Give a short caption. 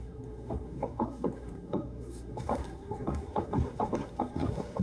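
Hand stirring of a thick, fluffy whipped-topping dip in a large glass mixing bowl.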